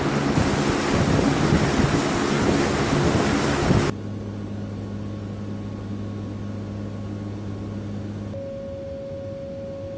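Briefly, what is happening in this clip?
Military transport aircraft engine noise.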